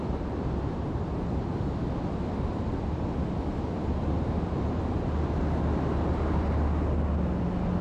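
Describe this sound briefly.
Wind buffeting the microphone over a steady wash of sea surf.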